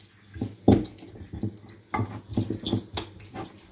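Wet sounds of hands working raw lamb pieces in an oily marinade of salt and food colouring in a glass bowl: a few irregular squishes and taps, the loudest about a second in.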